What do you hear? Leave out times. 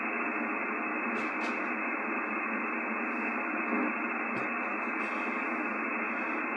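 Icom IC-736 HF transceiver receiving in lower sideband on an empty stretch of the 10-metre band: a steady hiss of band noise, cut off sharply above and below by the sideband filter, while being tuned down through the band with no station heard.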